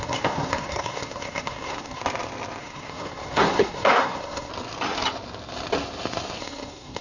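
Raw Cornish hens singeing directly over a gas burner flame, the skin sizzling and crackling, with metal tongs clacking against the birds and the burner grate. The loudest clacks come about three and a half seconds in, with another near the end.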